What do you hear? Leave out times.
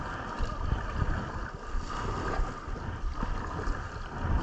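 River water lapping and gurgling against a kayak, with steady low thumps of wind and movement on the GoPro's microphone.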